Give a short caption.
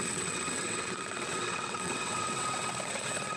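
Aérospatiale/SOKO SA 341 Gazelle helicopter running at speed, with its Turbomeca Astazou turboshaft and Fenestron tail rotor giving a steady high whine over the rotor noise.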